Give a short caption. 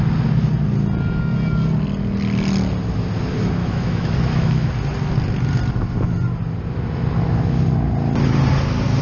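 Interstate traffic passing below: motorcycles, cars and tractor-trailers make a continuous rumble that swells and eases as vehicles go by.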